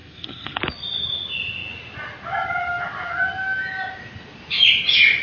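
Caged bekilus rooster crowing: a call from about two seconds in, then a louder, higher-pitched crow in three short pulses near the end. A sharp knock sounds just at the start, followed by two smaller clicks.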